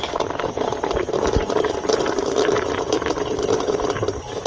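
Water boiling hard in an iron kadai used as a steamer, a steady bubbling hiss with many small pops and clicks, and a single low knock about one and a half seconds in.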